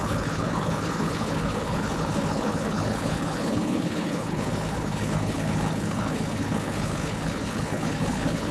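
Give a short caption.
JCB 3DX backhoe loader's diesel engine running steadily while the machine works with a loaded front bucket.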